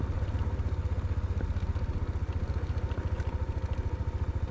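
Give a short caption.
An engine running steadily at an unchanging speed, a constant low rumble with a steady hum above it.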